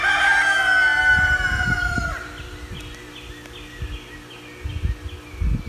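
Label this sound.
rooster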